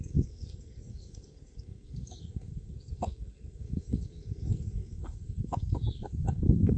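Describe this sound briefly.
Chickens clucking as they forage.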